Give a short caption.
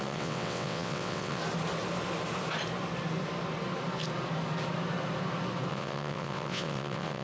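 A steady low mechanical hum, with a handful of sharp clicks scattered through it.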